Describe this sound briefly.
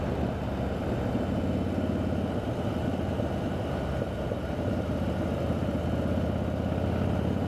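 Harley-Davidson V-twin engine running steadily while the motorcycle is ridden along the road.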